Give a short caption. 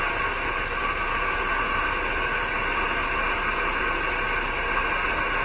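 Steady hiss of band noise from a six-metre SSB receiver's speaker, with no station coming through.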